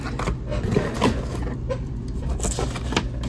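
Paper and cardboard being handled: a sheet of card stock is lifted out of a cardboard box with light rustles and scattered soft taps, and a sharper tap about a second in.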